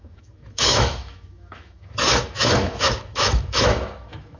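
Ryobi cordless driver run in short trigger bursts, one about a second in and then five in quick succession, rattling a nut up onto a camper's elevator bolt to fasten the body to the frame.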